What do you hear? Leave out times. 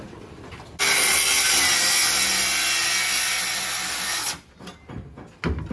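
Wooden stud being cut to fit. A few knocks on wood.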